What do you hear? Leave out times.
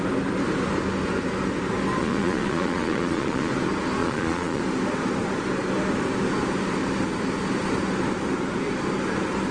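New York City subway train standing at the platform with its doors open: a steady, loud drone from the car's equipment with a constant low hum.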